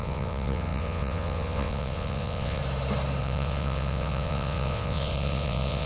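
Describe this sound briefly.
A Kobelco hydraulic excavator's diesel engine runs steadily under work as a low, even drone.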